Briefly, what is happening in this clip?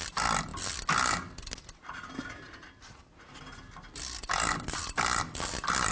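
Ratchet wrench snugging the rear hub nut by hand, without torquing it: two groups of about three short bursts of rapid pawl clicking as the handle is swung back and forth.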